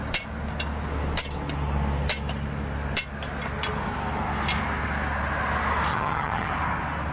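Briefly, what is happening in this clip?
Hammer blows on a steel leaf-spring blank on an anvil.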